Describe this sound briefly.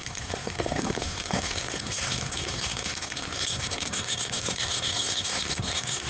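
Dry birch bark and wood chips crinkling as they are handled, with one sharp click.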